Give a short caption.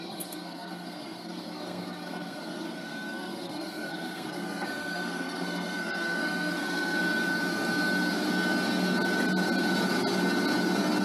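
SNCF BB 26000-class electric locomotive approaching and passing slowly at the head of a passenger train: a steady hum with a high whine that grows louder as it nears.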